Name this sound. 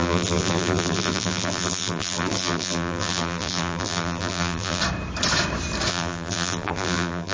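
tongs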